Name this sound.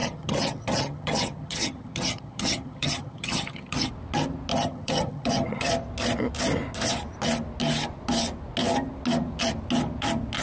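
wire brush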